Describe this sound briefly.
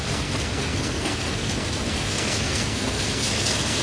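Cars of a long Norfolk Southern mixed freight train rolling past at speed: a loud, steady rumble and clatter of steel wheels on rail.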